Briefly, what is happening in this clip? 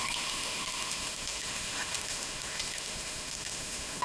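Cave ambience: water dripping, with a faint scatter of small drip ticks throughout.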